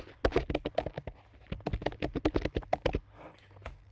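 Computer keyboard typing: a quick run of key clicks, about a dozen and a half keystrokes, that stops a little before the end.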